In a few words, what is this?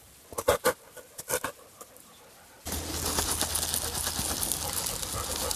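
frying pan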